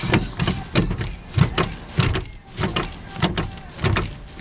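Toyota Camry brake pedal pumped rapidly by a sandaled foot: repeated clacks and thuds, in quick pairs about every half second as the pedal goes down and springs back. The caliper pistons are being pumped back out against freshly fitted pads.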